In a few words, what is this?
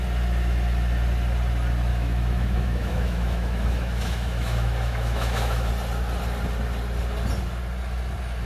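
diesel engine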